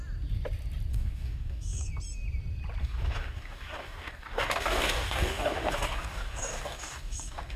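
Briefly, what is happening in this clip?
Open-air ambience from a bass boat on a lake: a steady low rumble.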